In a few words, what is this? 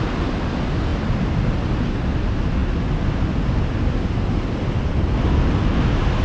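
ocean surf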